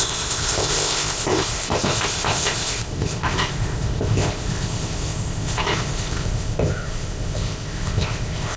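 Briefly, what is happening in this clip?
Boiled taro-leaf and lentil mash sizzling in hot oil with fried onion and garlic in a nonstick kadai, stirred with a wooden spatula that scrapes and taps against the pan.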